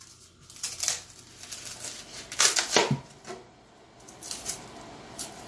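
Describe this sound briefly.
Plastic wrap crinkling and tearing as a tray of raw meat is unwrapped, with sharp crackles.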